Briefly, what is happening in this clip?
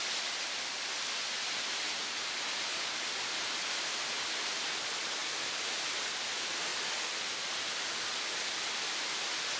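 Steady hissing rush of a 19-metre waterfall plunging into a narrow crevice cave and splashing onto rock and into its pool.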